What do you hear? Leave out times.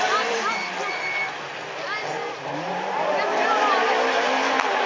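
Several rallycross car engines running hard together in a race, their pitch rising and falling as they rev through gear changes.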